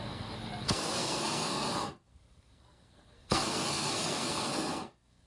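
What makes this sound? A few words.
balloon burner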